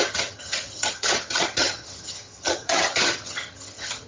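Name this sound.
playing cards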